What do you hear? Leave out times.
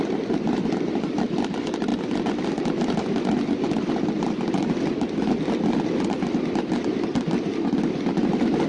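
Fireworks going off in a dense, continuous barrage of rapid pops and crackles over a steady rumble.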